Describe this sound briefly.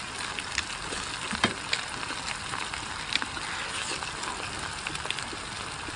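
A spicy stir-fried dish sizzling in a stainless steel wok that is still on a portable burner.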